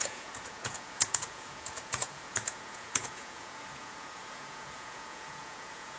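Toshiba Satellite laptop keyboard being typed on: a quick, irregular run of keystrokes, then typing stops a little over three seconds in.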